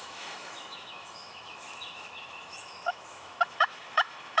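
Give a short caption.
Wild turkey calling.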